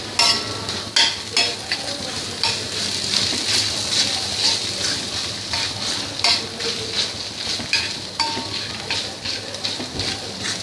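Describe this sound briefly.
Egg and prawns frying on a flat tawa while a spatula breaks up the set egg into crumbs. Many sharp, irregular scrapes and taps of the spatula on the pan sound over a steady sizzle.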